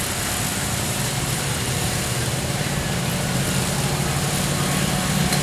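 Ride-on miniature diesel-outline locomotive running along the track with passenger cars, a steady low drone that grows gradually louder as it comes closer.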